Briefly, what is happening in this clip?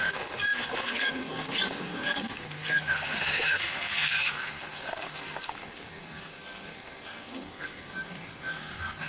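Wild animals calling over open water: many short honking calls repeated over and over at one pitch, with a steady high whine behind them.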